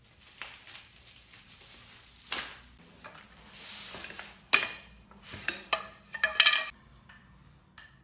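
Wooden parts and dowels of a flat-pack stand being handled, knocking and clacking against each other and a tile floor. The knocks are scattered and sharp, thickest in the second half, and a few give a short ringing clink.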